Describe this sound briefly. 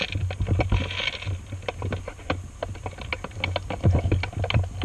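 Handling noise from a camera mounted on an airsoft rifle as it is carried and swung about.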